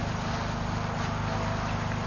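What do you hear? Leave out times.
A steady low hum, unchanging in level, with a thin high whine held above it.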